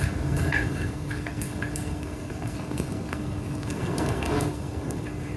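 Screwdriver turning the adjuster screw out of the back of a sealed motorcycle horn: faint, scattered small clicks and scrapes.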